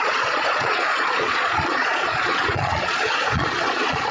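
Shallow stream flowing over stones: a steady hiss of moving water.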